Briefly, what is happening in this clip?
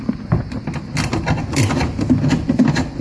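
A screwdriver working at the dishwasher's metal electrical junction box: continuous scraping and clicking of the tool and screw on sheet metal, with small knocks and rattles of hands and tools close by.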